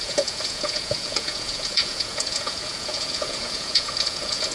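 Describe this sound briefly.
Underwater ambience recorded by a camera in its housing.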